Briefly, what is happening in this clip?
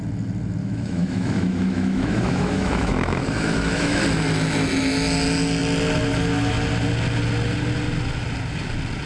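Two drag-race cars hold steady engine noise on the line.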